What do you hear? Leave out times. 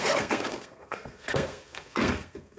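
Handling of zip-up diamond-painting storage cases of small plastic pots.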